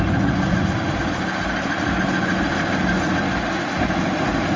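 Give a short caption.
Kubota DC-70 combine harvester's diesel engine running steadily under load while it cuts and threshes rice, a constant engine hum with the clatter of the cutting and threshing machinery over it.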